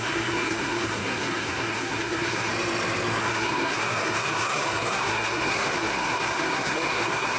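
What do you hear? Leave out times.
Black+Decker countertop blender motor running steadily, blending a smoothie, a constant whine with a low hum.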